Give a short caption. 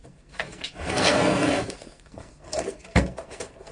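Irregular clicks, knocks and light metallic clatter of hands working quarter-turn screws and handling the sheet-metal panels of a medical machine's pump assembly as it is freed and lifted out.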